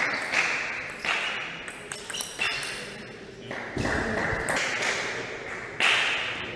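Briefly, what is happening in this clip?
Table tennis ball clicking rapidly off bats and table through a long rally, with a hiss that comes and goes behind it.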